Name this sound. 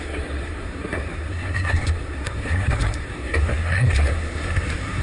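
wind noise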